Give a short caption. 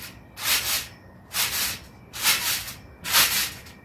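A person bouncing on a backyard trampoline.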